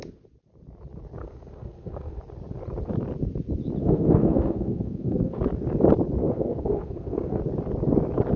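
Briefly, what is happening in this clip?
Wind buffeting the microphone.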